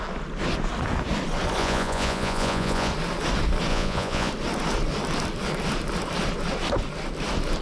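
Steady rush of moving water at the shore, with a single sharp knock about six and a half seconds in.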